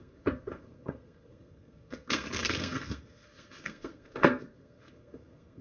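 Tarot cards being handled: a few light taps, then a burst of shuffling about two seconds in that lasts about a second, followed by a few sharper card clicks and taps.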